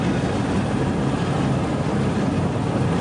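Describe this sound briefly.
Helicopter turbine and rotor running steadily, heard from inside the cabin as a loud, even drone, with another helicopter lifting off.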